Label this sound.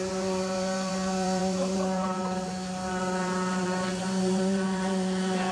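truck engine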